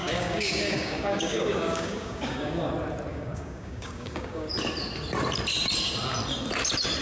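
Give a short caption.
Badminton doubles play in an echoing sports hall.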